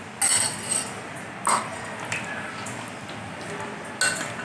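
A metal spoon clinking against a glass mixing bowl a few times, short light clinks a second or more apart, as chicken is mixed into a yogurt and oil marinade.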